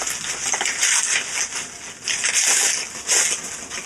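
Crinkling of a clear plastic bag as it is handled and opened, in several short bursts.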